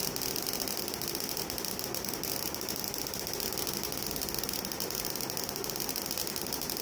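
Homemade spark-gap Tesla coil running: a steady, dense crackle of rapid sparks with a hissing edge.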